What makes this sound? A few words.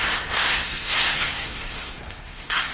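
plastic wrapping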